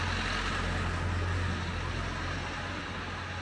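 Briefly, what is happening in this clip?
A car driving slowly past close by on a narrow town street.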